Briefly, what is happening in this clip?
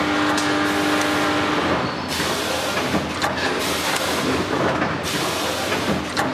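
Back-sealing bag packing machine running: steady mechanical noise from the film-pulling belts and sealing jaws.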